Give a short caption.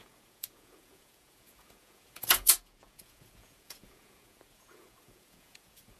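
Ragdoll kittens playing with a feather wand toy on a bed.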